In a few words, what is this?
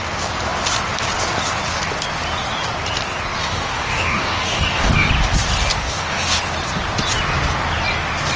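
hooves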